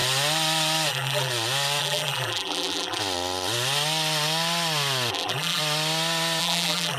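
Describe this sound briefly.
Oleo-Mac GSH 510 two-stroke chainsaw running at full throttle while cutting through a large log.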